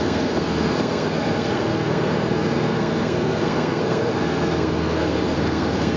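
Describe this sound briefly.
Piston engine and propeller of a Grumman single-engine light aircraft running steadily in cruise, a constant drone heard from inside the cabin.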